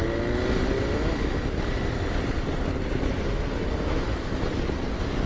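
KTM 890 Adventure's parallel-twin engine accelerating, its pitch rising for about the first second, then running on under steady wind rush as the motorcycle picks up speed.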